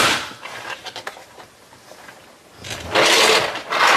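Plastic Take-n-Play toy engine shed being folded shut by hand: a sharp plastic click right at the start, a few small clicks, then two longer rattling scrapes of plastic parts near the end.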